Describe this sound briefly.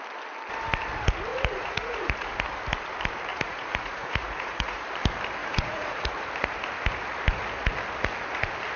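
Audience applauding steadily.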